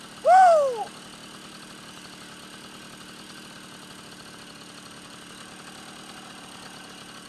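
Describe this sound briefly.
Small moped engine idling with a steady low hum.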